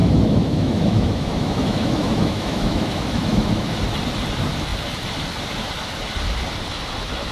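Rolling thunder rumbling and slowly fading, over the steady hiss of heavy rain. A new rumble starts to swell at the very end.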